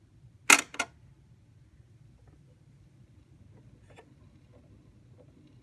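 Wind-up phonograph's start/brake lever clicking twice in quick succession about a second in, then a faint low rumble with scattered light ticks.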